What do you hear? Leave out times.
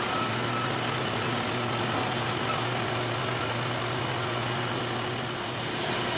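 Wood-Mizer LT50 portable band sawmill running with a steady hum.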